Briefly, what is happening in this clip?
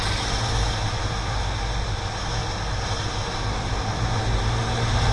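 Sport motorcycle under way, heard from a bike-mounted camera: heavy wind rumble on the microphone over the engine, with tyre hiss from the wet road.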